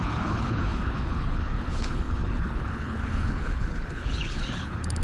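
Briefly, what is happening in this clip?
Steady wind rumble buffeting an open-air action-camera microphone, with a few short clicks scattered through.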